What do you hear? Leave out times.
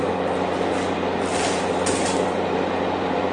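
Persian kitten pawing and scratching at its toys and the wooden floor: irregular short scratchy rustles, dozens of them, over a steady background hum.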